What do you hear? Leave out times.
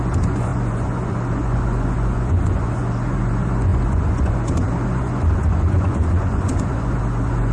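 Steady, loud background hiss with a strong low hum, and a few faint clicks now and then.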